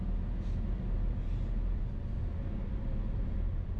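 Steady low rumble of road and engine noise inside the cabin of a moving car.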